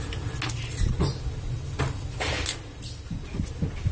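Chunks of charcoal potting medium knocking and clinking against each other and the clay pot as they are picked out by hand: a scattered series of short, light knocks over a steady low background hum.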